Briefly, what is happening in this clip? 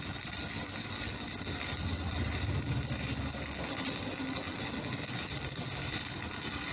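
Stick (shielded metal arc) welding.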